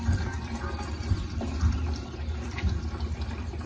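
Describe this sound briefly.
Fuel pouring from a plastic jerry can through its spout into a riding mower's fuel tank, a faint steady filling sound with a few light knocks.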